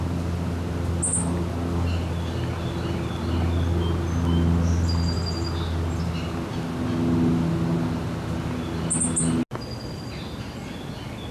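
Outdoor bird calls: faint high whistled notes, and two short, sharp high chirps about a second in and again near the end, over a steady low hum. The hum stops at an abrupt cut near the end, and the background goes quieter.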